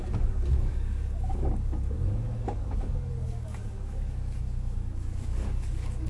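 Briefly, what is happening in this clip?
Suzuki Jimny's engine heard from inside the cabin.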